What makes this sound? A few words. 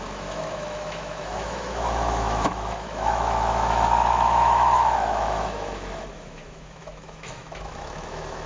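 truck engine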